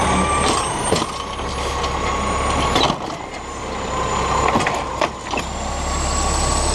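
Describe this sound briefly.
Automated side-loader garbage truck running, its diesel rumbling under a steady hydraulic whine, with many metal knocks and rattles from the arm and hopper.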